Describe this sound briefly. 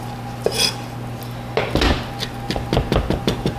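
Chef's knife chopping fresh rosemary on a wooden cutting board: irregular knocks of the blade on the wood.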